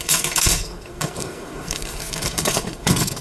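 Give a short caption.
Irregular knocks, taps and rustles of someone climbing a ladder and moving about at the top with a camera in hand, with handling noise on the microphone.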